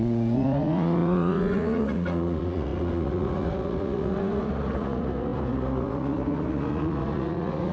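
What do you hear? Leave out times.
Kawasaki Ninja ZX-10R's inline-four engine heard from on board while riding.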